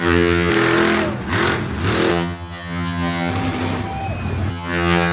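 Monster truck engine revving hard in repeated surges, its pitch climbing and falling several times, with one longer held rev near the middle.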